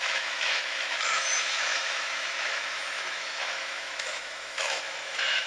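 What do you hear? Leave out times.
Hacked Jensen radio used as a ghost box, sweeping through stations: a steady hiss of static chopped into short chunks, with brief snatches of sound between them. The ghost hunter reads one of these snatches as a voice saying "get help".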